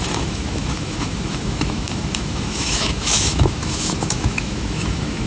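Trading cards being handled and laid onto piles: faint sliding scrapes and light taps of card on card, with a cluster of sharper taps and slides about three and a half seconds in.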